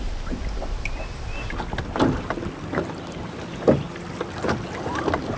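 Muffled low rumble from an underwater camera, then small waves lapping and slapping against a bass boat's hull, with scattered knocks and clicks.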